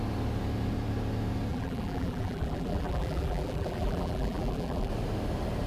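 Cessna 182's piston engine and propeller droning steadily in flight, heard inside the cabin.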